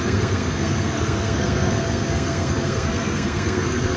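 Steady background hiss with a faint low hum and a thin steady tone: room noise, with no distinct event.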